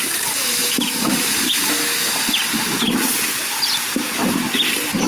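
Lamb, tomatoes and peppers sizzling and steaming in a large cooking pot, with irregular crackles and a few short high chirps.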